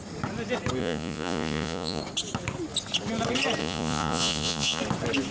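Basketball bouncing on an outdoor concrete court, irregular sharp thuds of dribbling and play, with players' voices calling out in between.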